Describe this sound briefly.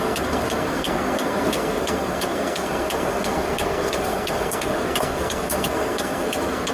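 Steady road and engine noise heard from inside a moving car's cabin.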